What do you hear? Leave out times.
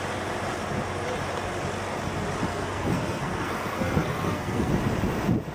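Volvo EW140C wheeled excavator's diesel engine running steadily with a faint whine.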